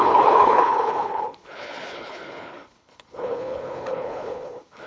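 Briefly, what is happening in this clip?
A man taking slow, deep breaths in and out, heard close on a clip-on microphone: about five breath sounds.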